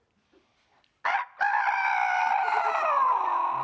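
A man imitating a rooster's crow with his voice: a short first note about a second in, then one long, high call that slides down in pitch toward the end.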